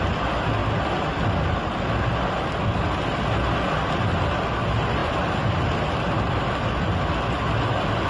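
Heavy rainstorm: a downpour falling in a steady, even hiss, with a low rumble of wind underneath.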